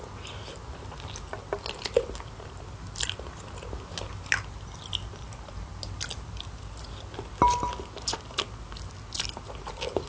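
A person chewing a mouthful of roasted potato with the mouth closed: faint, irregular mouth clicks and smacks.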